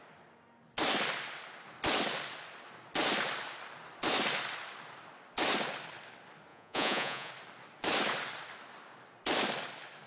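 AR-15 rifle fired nine times in slow semi-automatic shots, about a second apart, each shot followed by a long echo trailing off.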